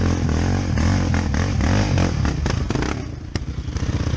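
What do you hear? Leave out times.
Small vehicle engine running and revving, its pitch rising and falling, with some clatter.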